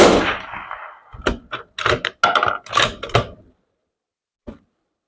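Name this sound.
rifle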